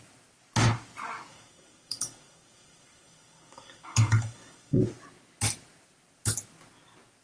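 Slow typing on a computer keyboard with mouse clicks: a handful of short, separate clicks, spaced unevenly.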